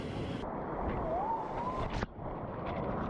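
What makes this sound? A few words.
ocean waves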